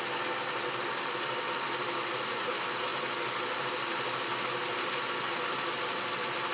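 Singer 404G sewing machine's direct-drive electric motor running steadily, winding thread onto a bobbin on the top-mounted winder with the stop-motion knob released, so the needle is not stitching.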